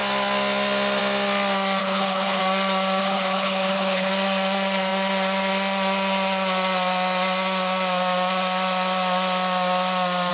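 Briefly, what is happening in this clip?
Gas chainsaw running at high speed as it cuts through a log.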